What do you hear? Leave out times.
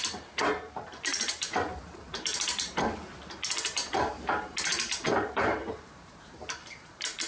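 A 3/4-inch drive socket ratchet on an arbor press's pinion shaft being swung back and forth to drive the ram.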